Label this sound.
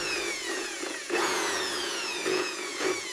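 blower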